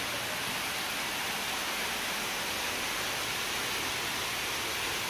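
Heavy rain falling steadily: a dense, even hiss.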